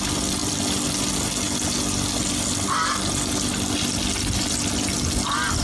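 Fish broth simmering in an electric skillet, a steady bubbling hiss. Two short high chirps sound over it, about three seconds in and again near five and a half seconds.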